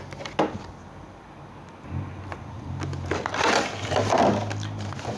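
Clear plastic sleeve and cardboard box being handled and slid apart. A few sharp clicks come first, then, after a lull, a cluster of louder rustles and clicks about three and a half to four and a half seconds in.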